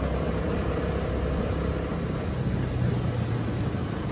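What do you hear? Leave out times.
Two-seater go-kart's engine running steadily as it drives around the track, with an even rush of road and wind noise.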